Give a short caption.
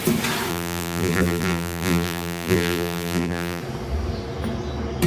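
A spoon stirring and scraping masala in a non-stick kadai, knocking against the pan every so often, while the masala sizzles as it fries.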